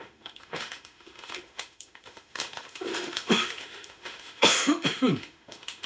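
Crisp rolled tortilla chips (Takis Fuego) being crunched while chewing: a run of sharp little cracks, then a loud cough about three-quarters of the way through, followed by a few rough throat sounds.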